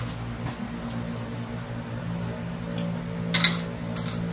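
Steady low hum of a fan or appliance, with a click at the start and two short tabletop clatters about three and three and a half seconds in, as sugar apples and their seeds are handled on plates.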